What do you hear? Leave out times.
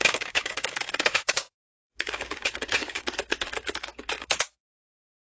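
Rapid typing on a computer keyboard in two fast bursts.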